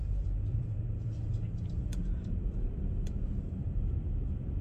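Steady low rumble of road and engine noise heard inside the cabin of a Kia K8 2.5 sedan being driven, with a couple of faint clicks.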